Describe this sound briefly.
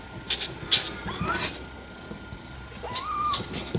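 Young kittens, about four weeks old, giving three short high mews, one of them rising in pitch. Light ticks and scratches come from their claws on cardboard as they climb over the box wall.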